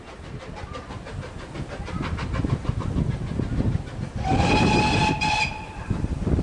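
A Great Western 4575 class steam tank locomotive pulling away with its coaches, a rumble with a regular beat that grows louder, then one steam whistle blast about a second and a half long, starting about four and a half seconds in.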